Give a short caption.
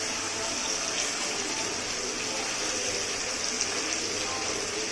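Black pomfret pieces frying in hot oil in a wok: a steady, even sizzle.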